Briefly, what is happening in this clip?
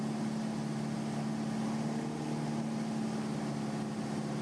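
Light aircraft's piston engine and propeller droning steadily, heard from inside the cockpit.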